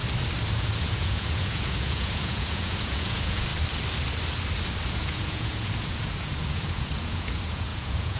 Tempelhofer Park, Berlin - wind in a hazelnut bush
the sound of wind in leaves becomes harsh in autumn
(Sony PCM D50, DPA4060)